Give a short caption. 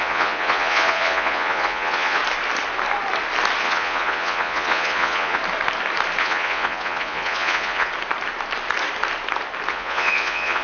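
An audience clapping.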